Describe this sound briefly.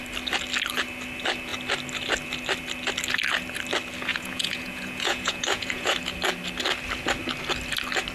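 Close-miked mouth sounds of eating by hand.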